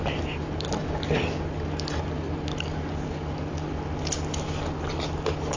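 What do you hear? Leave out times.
Close-miked eating sounds: a person chewing khichdi and biting into fried pakoda, with many sharp crunches and wet mouth clicks scattered throughout. A steady low hum runs underneath.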